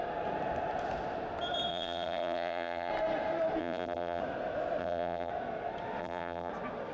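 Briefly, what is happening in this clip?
Indoor sports-arena ambience.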